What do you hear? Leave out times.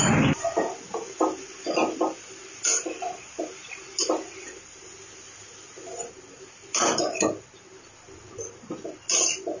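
Metal spatula scraping and knocking against a metal kadai as a dry leafy radish sabzi is stirred and mixed.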